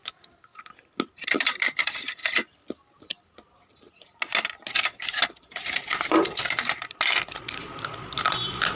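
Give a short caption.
Close-up biting and chewing of chalk sticks.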